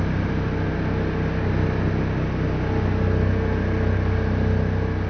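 ATV engine running steadily while driving, with a steady whine over the engine's low drone.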